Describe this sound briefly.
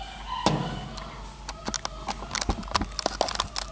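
A chimpanzee's hands fumbling at the camera right against the microphone.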